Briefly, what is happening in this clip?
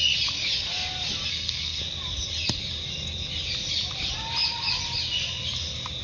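Outdoor ambience of birds chirping against a steady high insect drone, with a few short whistled calls scattered through.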